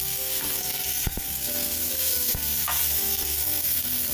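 Chopped onion and garlic sizzling steadily in hot oil in a kadai, stirred with a spatula that gives a few sharp taps against the pan.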